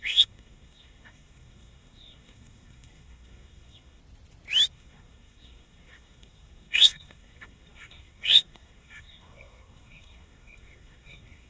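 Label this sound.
francolin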